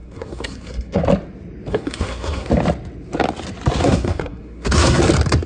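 Packages and containers knocking and clattering as someone rummages in a kitchen cupboard for a bag of rice, with a second or so of dense rustling near the end.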